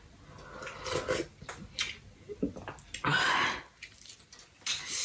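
A person eating hot chicken soup with a spoon: soft chewing and mouth sounds, with one louder, breathy mouth sound about three seconds in. A spoon scrapes in the metal pan near the end.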